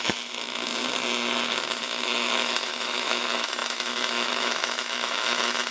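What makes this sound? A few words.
MIG welder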